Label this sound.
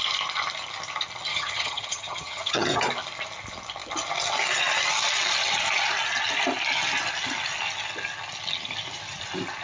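ghee sizzling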